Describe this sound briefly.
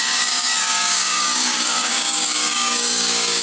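A power tool running and cutting, its motor pitch wavering under load over a strong hiss of the cut.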